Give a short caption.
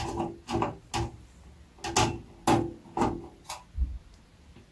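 Screwdriver working screws out of a steel computer case.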